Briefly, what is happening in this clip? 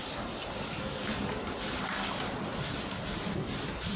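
Wallpaper being smoothed by hand onto the back panel of a bookcase: paper rubbing and rustling against the board, with scattered small crackles.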